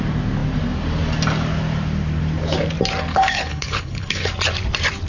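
A spoon and wooden pestle knocking and clinking in a clay mortar as shredded green papaya salad is tossed. There is one sharp knock about three seconds in, then a run of quick clicks and clinks. A steady low hum fills the first half.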